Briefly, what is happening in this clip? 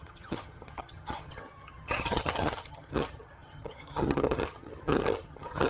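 Carbonated ice being bitten and chewed: a run of crisp crunches as a porous, frosty ice block is bitten into and crushed between the teeth.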